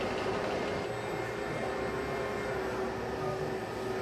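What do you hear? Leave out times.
Automated packaging-line machinery running with a steady hum and a fast mechanical rattle.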